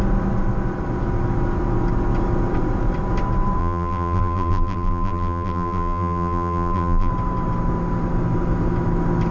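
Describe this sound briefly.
JCB Fastrac 4220 tractor's diesel engine running steadily under load while it pushes a front snow plough through snow. A low hum carries a steady whine.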